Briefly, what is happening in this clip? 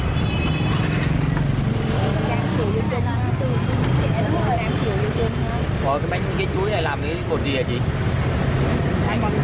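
Steady street traffic rumble, with people talking in the background.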